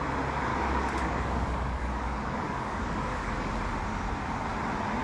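Road traffic noise: a steady hiss of passing vehicles with a low rumble that eases off about halfway through.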